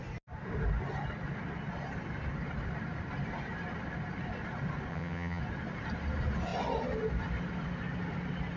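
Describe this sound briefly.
Car interior noise on the move: a steady low rumble of engine and tyres heard from inside the cabin.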